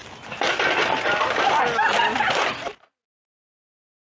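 A group of people yelling and scrambling through leafy undergrowth, with crackling and rustling of trampled plants. The sound cuts off abruptly about three seconds in.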